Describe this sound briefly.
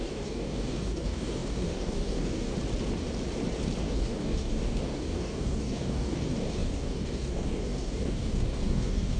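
Heavy rain hitting the roof and windshield of a Daihatsu Terios, heard from inside the cabin while driving, over a steady low rumble of engine and tyres on the wet road.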